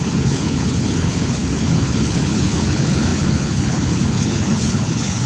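Steady low rumbling background noise, even throughout, with no monkey calls or distinct knocks.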